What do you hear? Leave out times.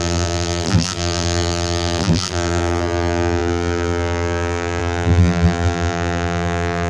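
50mm galvanised ring nails being driven into timber matchboard.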